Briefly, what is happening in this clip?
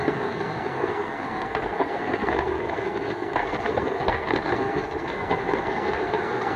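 Model railway locomotive running on the track, heard up close from a camera riding on the train: a steady whir of its electric motor and gears with wheel-on-rail rattle and occasional clicks.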